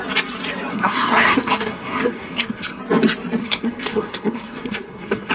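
Close-miked chewing: wet, irregular clicking and smacking mouth sounds of eating stewed chicken and potatoes, with a louder stretch about one and a half seconds in.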